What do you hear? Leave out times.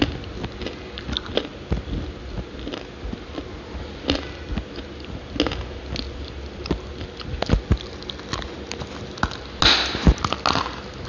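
Dry multani mitti (Fuller's earth clay) being bitten and chewed: sharp, irregular crunches and cracks between softer chewing.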